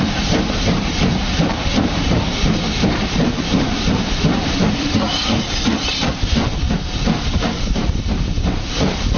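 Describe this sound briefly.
Steam locomotive 73096, a BR Standard Class 5 4-6-0, working hard, its exhaust beats coming fast and without a break, heard from a carriage behind it over the rumble of the train on the rails.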